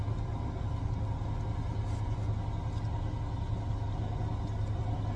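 A van's engine idling, heard inside the cabin as a steady low hum.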